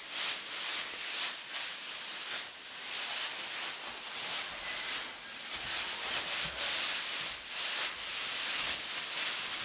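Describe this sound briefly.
Irregular rustling and shuffling in straw bedding as a foal's hooves and a person's feet move about, in uneven swells of dry, hissy noise.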